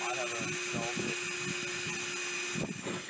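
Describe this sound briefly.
Cordless drill running steadily as it bores a pilot hole with a small bit through the metal roof of a shipping container.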